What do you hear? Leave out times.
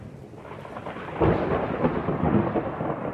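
Thunderstorm.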